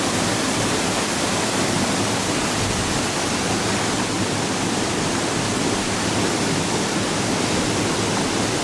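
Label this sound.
waterfall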